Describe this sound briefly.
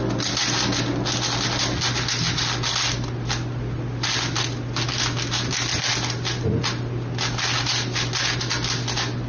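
A plastic 5x5 speedcube's layers being turned fast by hand: rapid flurries of clicks and clacks, broken by short pauses, over a faint steady hum.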